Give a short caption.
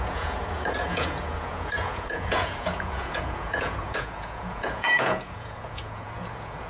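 Cutlery and dishes clinking at a table.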